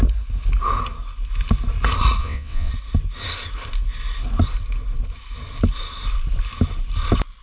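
A dirt bike working over a rough trail: a steady low rumble with wind on the microphone and repeated knocks and clatter, irregular and several a second. The sound drops off abruptly near the end.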